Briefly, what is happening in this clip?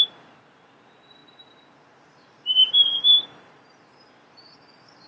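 Male large niltava (Niltava grandis) singing.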